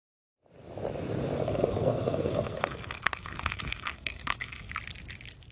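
Liquid being poured for about two seconds, then a quick run of small clicks and ticks that fade out near the end.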